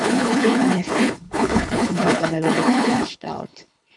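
Handheld immersion blender running in a jug of warm lotion emulsion, blending the oil and water phases as the mixture begins to thicken. It cuts out briefly about one and a half seconds in, runs again, and stops near the end.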